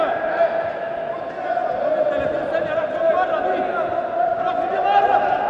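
Indistinct voices echoing in a large sports hall over a steady hum, with a public-address announcer starting to speak right at the end.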